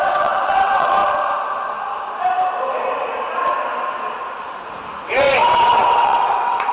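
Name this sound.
crowd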